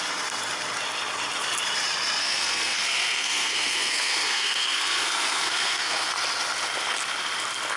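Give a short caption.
Tamiya Toyota Tundra RC crawler truck's electric motor and gears running as it climbs over dirt and rocks.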